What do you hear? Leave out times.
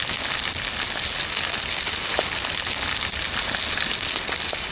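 Eel pieces sizzling in hot oil in a cast-iron skillet: a steady hiss with scattered small pops and crackles.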